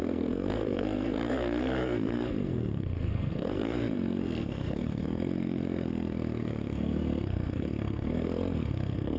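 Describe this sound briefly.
Honda CRF450 dirt bike's single-cylinder four-stroke engine at full riding load, revving up and falling back over and over as the throttle is worked around a motocross track, heard close from the rider's helmet.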